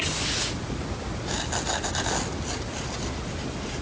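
Fine paintbrush working on a painted earring blank: faint light rubbing strokes, with two small clicks right at the start.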